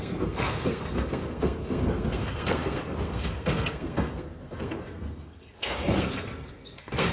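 Continuous loud clattering and banging, like doors or gates sliding and slamming, with many sharp knocks; it dips briefly about five and a half seconds in and again near the end before picking back up.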